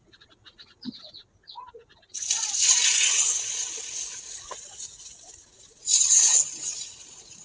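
Vegetable pancake batter spooned into hot oil in a miniature frying pan, sizzling. A loud sizzle starts suddenly about two seconds in and fades, and a second spoonful sets off another about five and a half seconds in. Before the first, a spoon clicks faintly in the bowl.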